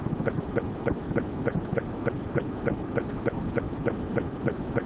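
Steady, evenly spaced ticking, about three and a half sharp ticks a second, keeping an unbroken beat.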